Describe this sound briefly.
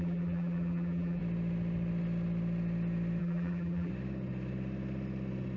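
Perkins four-cylinder diesel engine of a Terex 2306 telehandler running steadily, its note shifting slightly a few times, with a few sharp clanks.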